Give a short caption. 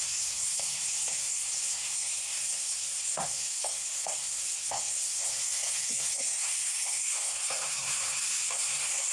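Diced onion and tomato sizzling in oil in a non-stick frying pan, the tomatoes cooking down as they are stirred with a wooden spoon. A steady hiss.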